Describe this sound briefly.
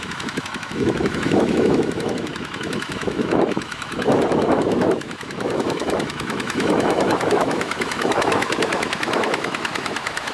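Kubota RT120 walking tractor's single-cylinder diesel running with a rapid chugging exhaust as it pulls a loaded trailer. Its wheels churn and splash through mud and water in surges.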